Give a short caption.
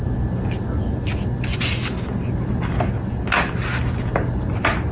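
Paper pages of a paperback photobook being handled and turned: soft rustling with scattered sharp paper ticks.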